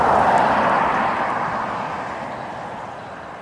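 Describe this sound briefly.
Outdoor background on a golf course.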